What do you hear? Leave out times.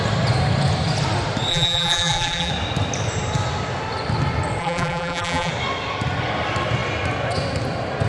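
Youth basketball game on a hardwood gym court: a ball bouncing, players' and spectators' voices, and scattered thuds and shoe noises. Everything echoes in the large hall.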